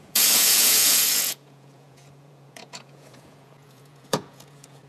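12-volt cordless ratchet running for a little over a second, spinning out a T50 Torx seat bolt, followed a few seconds later by one sharp click.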